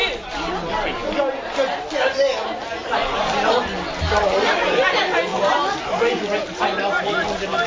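Several people talking at once close by: overlapping, steady chatter of conversation, with no single voice standing out.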